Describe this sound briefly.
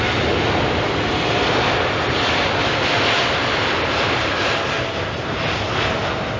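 Boeing 787-9 airliner's Rolls-Royce Trent 1000 turbofans at taxi power as it rolls past.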